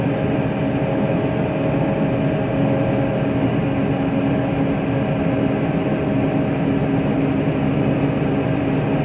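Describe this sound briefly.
Tractor engine running steadily under load while pushing a front-mounted snow plow, a continuous drone with held tones.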